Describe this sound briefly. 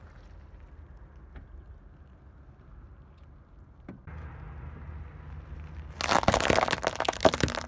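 Painted walnuts in a cardboard egg tray cracking and crunching under a car tyre.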